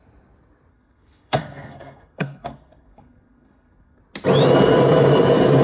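A few short clattering knocks, then about four seconds in an electric motor starts up with a brief rising whine and runs steadily at a loud whir.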